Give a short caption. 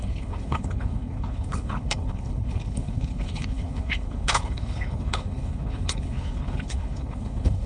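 Close-up chewing and wet mouth sounds of a person eating cheese fries, with many small clicks over a low steady hum.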